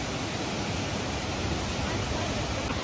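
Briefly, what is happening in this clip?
Gollinger Waterfall's water rushing down onto rocks in a steady, even noise.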